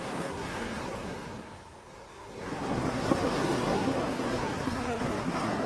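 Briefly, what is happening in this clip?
Ocean waves washing on a shore.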